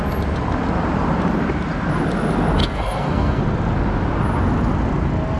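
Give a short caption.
Steady road traffic noise with a constant low rumble and no clear single event.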